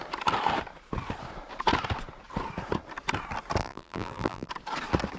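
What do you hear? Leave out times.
Touring skis on climbing skins sliding up a snow skin track.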